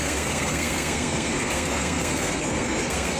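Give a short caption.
Passenger train coaches passing close by on a steel girder bridge: a loud, steady rumble of wheels on the rails with a regular clatter of the wheel sets.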